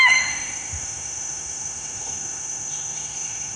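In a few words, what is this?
junglefowl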